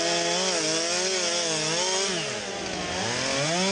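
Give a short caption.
Stihl two-stroke chainsaw cutting through conifer logs at full throttle. Its pitch sags as the chain bites into each cut and climbs again as it clears, over and over, with a few brief drops off the throttle.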